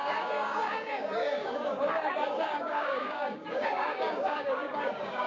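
Many voices praying aloud at once, overlapping in a continuous babble.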